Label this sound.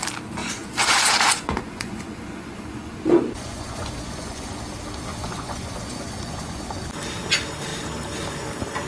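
boiling water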